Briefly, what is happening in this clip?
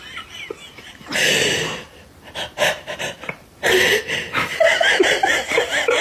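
A person laughing in repeated breathy bursts.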